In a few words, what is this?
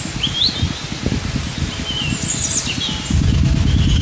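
birds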